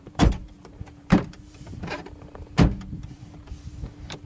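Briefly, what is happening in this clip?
Plastic radio bezel of a Dodge Ram dash being pushed and snapped into place: a run of small clicks and knocks from the trim clips.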